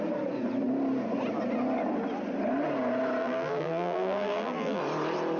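Renault 5 rally car's engine revving hard as it passes at speed, its pitch climbing and dropping several times.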